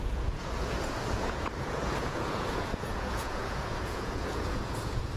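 Steady wind rumble buffeting the microphone over sea surf washing on the shore, with a few faint scuffs of footsteps on rock.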